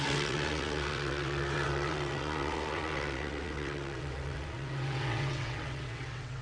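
A steady engine hum that starts suddenly, with a rushing noise that swells about half a second in and again near the end.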